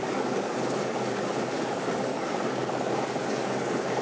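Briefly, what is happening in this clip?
RAF Westland Sea King search-and-rescue helicopter hovering low, its rotor and turbine engines making a loud, steady, unbroken noise.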